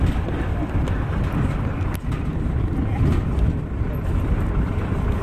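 A vehicle driving along a dirt track, heard from its open back: a loud, steady low rumble of engine and road, with a few sharp knocks and rattles.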